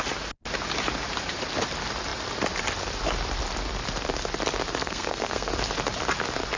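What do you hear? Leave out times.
Heavy rain falling steadily.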